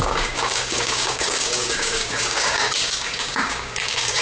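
Clear plastic shrink wrap crinkling as it is peeled off a sealed box of trading cards, with light taps and knocks of the cardboard box being handled. One sharper tap comes about three and a half seconds in.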